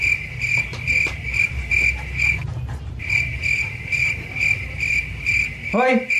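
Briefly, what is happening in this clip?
Cricket chirping.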